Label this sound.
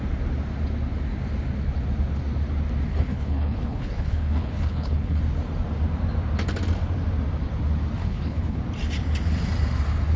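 traffic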